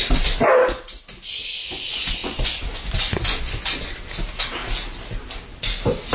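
Poodles play-fighting: one gives a loud bark about half a second in. Scuffling and claws clicking on a tiled floor follow, with two more short barks around five and a half seconds in.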